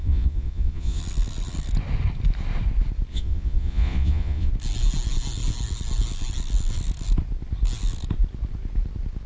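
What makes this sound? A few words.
fishing reel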